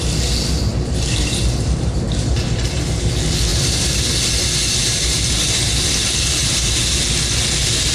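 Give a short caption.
Steady rushing water that swells and eases.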